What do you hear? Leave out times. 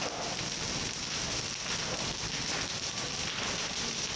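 Steady, dense crackling of a large fire burning through wooden houses.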